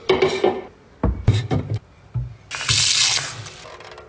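A few sharp knocks and clatter as a clear jug is handled, then a kitchen tap running hard into the jug over a stainless steel sink for about a second.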